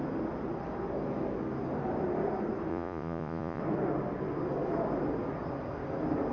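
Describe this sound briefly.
Steady city noise heard from a high rooftop: a continuous drone of traffic from the streets below, rising and falling slightly in loudness.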